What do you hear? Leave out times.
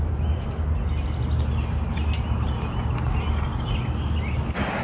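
Outdoor ambience: small birds chirping now and then over a steady low rumble.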